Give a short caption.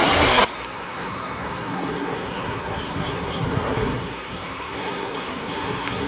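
Outdoor wind ambience in three cut-together parts.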